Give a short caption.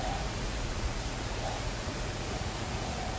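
A homemade lightsaber's toy soundboard hums faintly through its small speaker, swelling in pitch and loudness as the blade is swung.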